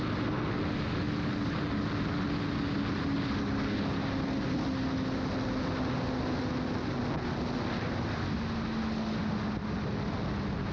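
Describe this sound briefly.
Heavy wind rush on the microphone over a sport motorcycle's engine running at road speed.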